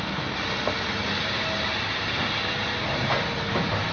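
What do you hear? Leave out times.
Hitachi hydraulic excavator's diesel engine running steadily as the machine travels on its steel crawler tracks, with a few sharp knocks from the tracks.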